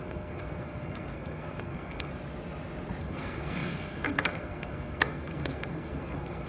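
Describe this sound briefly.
A handful of sharp, light metal clicks and some rustling handling noise from a hand tool and screws being refitted to a dirt bike's fuel petcock.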